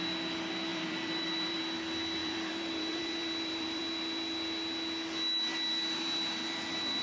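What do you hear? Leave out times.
iRobot Roomba 980 robot vacuum running: a steady motor whine over the hiss of its suction and brushes.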